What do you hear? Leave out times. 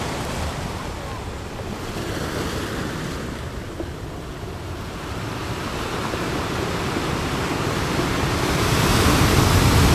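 Underwater noise through a camera housing.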